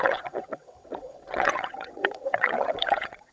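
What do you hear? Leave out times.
Water sloshing and gurgling against an action camera's waterproof housing as it is moved through shallow sea water: a dense, irregular run of splashes while the camera is under the surface.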